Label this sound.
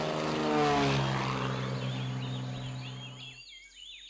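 airplane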